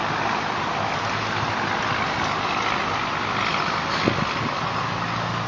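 Steady low hum of distant motor traffic, with a single sharp click about four seconds in.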